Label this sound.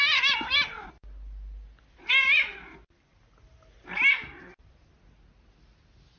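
cat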